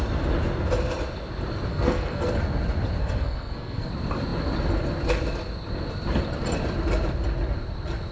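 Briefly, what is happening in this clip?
Wind rumbling heavily on a GoPro 10's microphone on a moving bicycle, mixed with passing vehicle noise.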